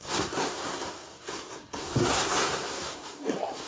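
Tissue paper and packaging rustling and crinkling as things are lifted out of a cardboard box, with the loudest crinkle about two seconds in and a smaller one near the end.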